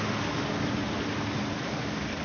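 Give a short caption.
Trucks driving through floodwater over a road: a steady rush and splash of water from their wheels.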